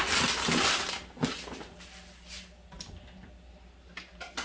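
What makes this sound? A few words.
plastic bag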